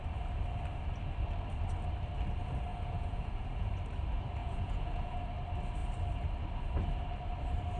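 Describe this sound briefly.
Long-distance passenger train running at speed, heard from inside a carriage: a steady heavy rumble of wheels on the rails, with a thin steady hum above it.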